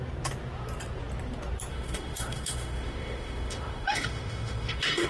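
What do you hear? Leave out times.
Scissors snipping through ribbon: a few short, sharp snips.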